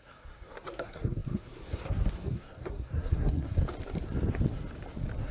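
Wind rumbling on the microphone of a camera riding on a mountain bike as it rolls along a wet, muddy dirt trail, stronger from about half a second in, with the bike's tyres and frame rattling over bumps.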